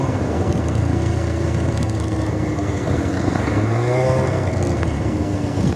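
Snowmobile engine running steadily, its pitch rising as it speeds up a little before four seconds in.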